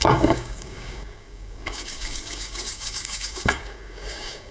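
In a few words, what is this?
hand rubbing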